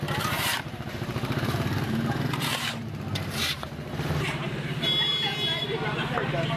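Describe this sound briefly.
Voices of people talking amid outdoor street noise, with short scrapes and knocks throughout, consistent with metal shovels working sand.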